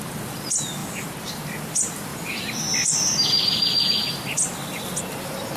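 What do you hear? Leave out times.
Birdsong.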